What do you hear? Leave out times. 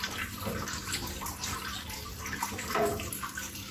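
Liquid chocolate milk pudding mixture sloshing and swirling in a stainless steel pot as it is stirred with a plastic ladle, with a few soft knocks.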